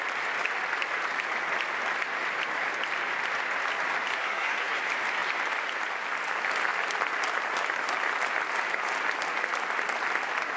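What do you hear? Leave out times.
An audience applauding, with many hands clapping steadily throughout.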